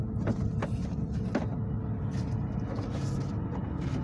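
Bus interior noise: a steady low rumble from the engine and running gear with a faint steady hum, broken by a few sharp knocks and rattles in the first couple of seconds.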